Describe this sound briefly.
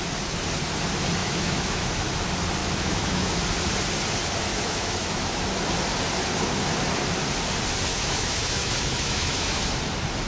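Tammermatic T700 automatic car wash in its polishing stage, its rotating brushes working over the car.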